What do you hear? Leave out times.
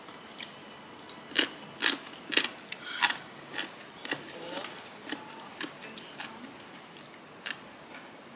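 A person eating close to the microphone: chewing and biting.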